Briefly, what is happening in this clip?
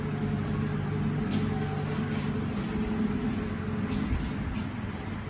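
Steady low background hum with a few faint clicks.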